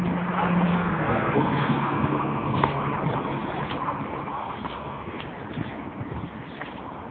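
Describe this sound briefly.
A motor vehicle passing on the street.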